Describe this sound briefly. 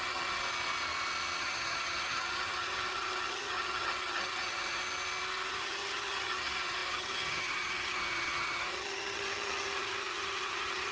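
Handheld drill spinning an abrasive cleaning wheel against the steel of a car firewall, a steady motor whine with scrubbing, stripping the metal bare so a weld will penetrate.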